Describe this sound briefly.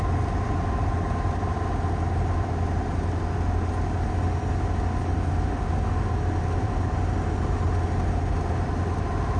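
Car cruising at motorway speed, heard from inside: a steady low rumble of tyres and engine with a faint, even whine on top.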